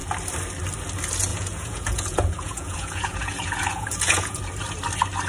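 Kitchen tap running into a sink while a porcelain cup is hand-washed under the stream, with a few light knocks of the crockery.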